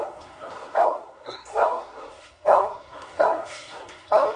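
A dog barking repeatedly, about one bark a second.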